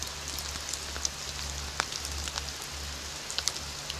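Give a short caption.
Light rain falling on a pond: a faint steady hiss with scattered sharp drop ticks.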